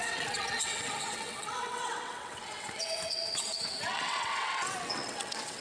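Indoor basketball game sounds in a large gym: a ball bouncing and sneakers squeaking on the court, with players' voices.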